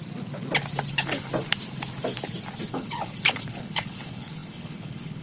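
Gloved hands scooping and pressing loose coconut-coir and cow-manure potting mix around a potted plant: soft rustling and crunching with scattered sharp crackles, over faint short squeaks.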